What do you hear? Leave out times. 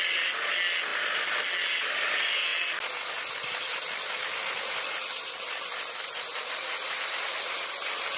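A power tool running in a metal workshop.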